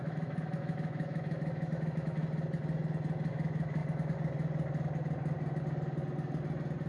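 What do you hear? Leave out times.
Vespa T5 Classic scooter's two-stroke single-cylinder engine idling steadily.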